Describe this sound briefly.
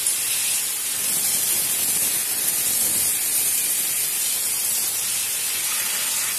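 Shower head spraying water over potted orchids, a steady hiss of water falling on the leaves.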